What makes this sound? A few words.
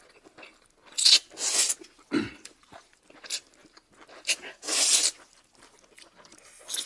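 eating noodles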